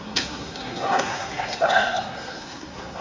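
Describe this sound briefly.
Football players shouting calls to one another during play.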